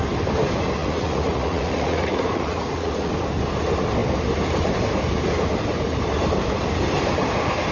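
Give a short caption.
Indian Railways locomotive horn sounding one long blast as a superfast express runs through a station without stopping.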